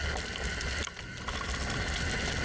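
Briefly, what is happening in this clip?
Mountain bike running down a rough dirt trail.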